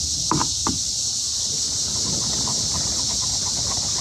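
Screwdriver tip picking and scraping at driftwood, with two short sharp scratches about half a second and a second in, then fainter ones, over a steady high-pitched insect drone.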